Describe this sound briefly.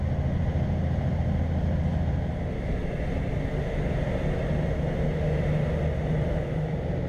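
Kenworth truck's diesel engine heard inside the cab while driving, a loud steady low drone with road noise.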